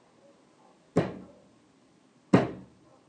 hit table
Hitting table with fist, moderate noise
moderate, ambient, noise, wooden, hitting-table